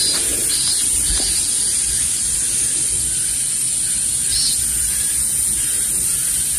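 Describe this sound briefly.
A steady high-pitched insect drone.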